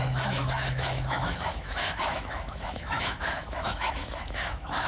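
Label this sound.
string ensemble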